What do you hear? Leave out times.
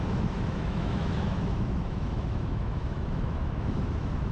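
Steady rush of wind across the microphone of a camera on a moving motorbike, with the motorbike's engine and tyre noise running underneath.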